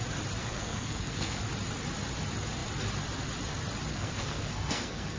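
Automatic har gow dumpling-forming machine running: a steady mechanical hum, with a few faint clicks and one sharper click near the end.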